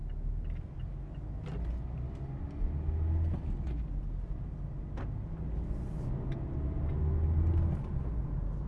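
The 2017 Mazda Miata RF's four-cylinder engine, heard inside the cabin, pulling away and accelerating under load. Its note climbs in pitch a few times as it works through the manual gearbox, with a deep low rumble and a few sharp knocks.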